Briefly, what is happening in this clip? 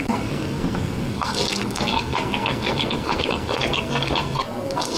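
A man eating Samyang Buldak Jjajang instant noodles, slurping and chewing, with a steady scatter of close, wet mouth smacks and clicks.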